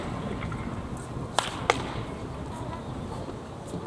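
Wooden baseball bat striking a pitched ball in batting practice: two sharp cracks close together about one and a half seconds in.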